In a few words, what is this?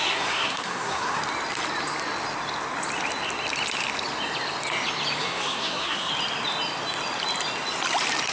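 swan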